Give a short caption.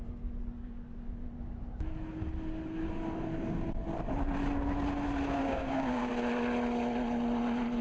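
Mini JCW Rally 3.0i rally-raid car's engine running hard at high revs.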